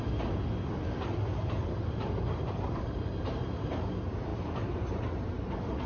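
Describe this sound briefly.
Kawasaki PA5 PATH subway cars rolling into the station.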